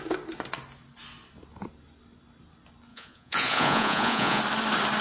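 Countertop blender switched on about three seconds in, its motor running steadily as it blends lemon peels in water. Before that, a few clicks and knocks as the plastic lid is fitted onto the jar.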